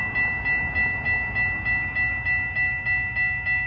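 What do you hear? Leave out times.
Road traffic noise.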